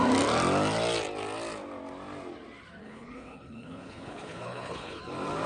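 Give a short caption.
Ford Mustang doing donuts: its engine revs up and down in repeated surges, with about five loud peaks, while the rear tyres squeal and skid in a burnout.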